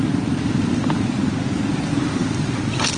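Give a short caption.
Steady low rumble of a running vehicle engine.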